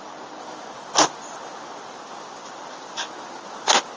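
A rubber band being wrapped tightly around a small folded bundle of fabric for tie-dye, giving a few sharp snaps. The loudest snaps come about a second in and just before the end, with fainter ones between.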